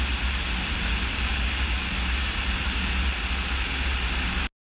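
Steady rush of airflow and engine noise from an Orion drone in flight, picked up by a camera mounted under its wing, with a heavy low rumble. It cuts off abruptly near the end.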